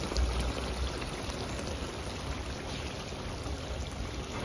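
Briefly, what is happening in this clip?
Mutton karahi bubbling in oil in a karahi pan: a steady sizzle flecked with many tiny pops.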